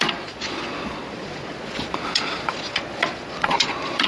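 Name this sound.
spanner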